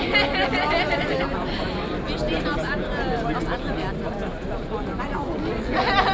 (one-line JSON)
{"title": "kottbusser damm, schönleinstr. - demonstration, street blockade", "date": "2013-04-13 18:40:00", "description": "a demonstration against gentrification in this area blocked this usually very noisy street, almost no traffic audible. some tension between police and demonstrators is present.\n(Sony PCM D50, OKM2 binaural)", "latitude": "52.49", "longitude": "13.42", "altitude": "40", "timezone": "Europe/Berlin"}